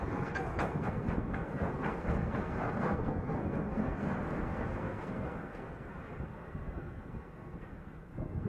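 Freight train of empty double-deck car-carrier wagons rolling past, wheels clicking over the rail joints. The clatter fades away after about five seconds as the last wagon passes.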